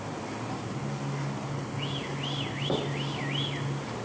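A ski-training poling machine's flywheel whooshing steadily as the handles are pulled, under a low pulsing hum. About halfway through, a high alarm-like tone warbles up and down about twice a second for nearly two seconds, with a single sharp click near its end.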